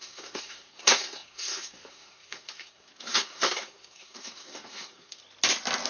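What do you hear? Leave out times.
Utility knife slitting packing tape and scraping along a cardboard box: several short scratching strokes.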